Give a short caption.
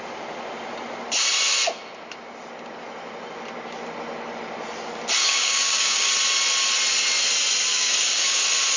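Hand-held electric power tool running with a steady high whine as it spins out bolts on a truck's gearbox.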